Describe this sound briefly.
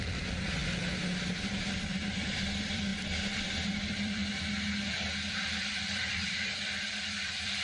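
Steady loud rushing noise with a low hum from the deck of a rocket-landing drone ship as a Falcon 9 first stage comes down and settles. It keeps up without a break.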